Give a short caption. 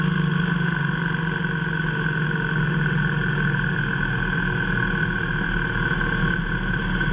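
Motorcycle engine running steadily while riding at an even cruising pace, its pitch almost constant.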